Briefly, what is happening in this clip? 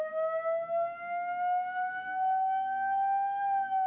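GE 4EA12B10 police siren wailing.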